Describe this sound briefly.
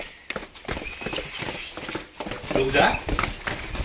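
Footsteps going down stone stairs: irregular taps and shoe scuffs on the steps.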